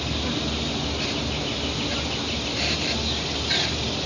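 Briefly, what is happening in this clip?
Wheelchair rolling along a brick-paver path.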